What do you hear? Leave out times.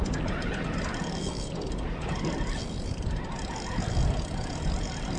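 Spinning reel being wound, its gears and handle whirring as the line comes in, over a steady low rumble.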